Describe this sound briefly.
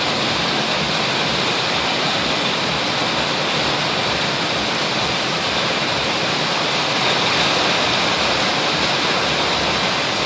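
Heavy monsoon rain pouring steadily: a dense, even hiss of downpour with no let-up.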